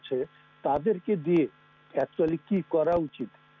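A man speaking over a remote video-call link, the sound cut off above the middle treble, with a steady electrical hum beneath his voice.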